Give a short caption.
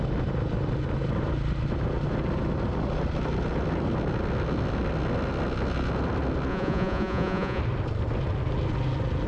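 Yamaha motor scooter ridden at a steady road speed: heavy wind noise on the microphone with the small engine running underneath.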